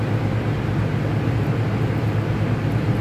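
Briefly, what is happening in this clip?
Steady low hum of commercial kitchen machinery.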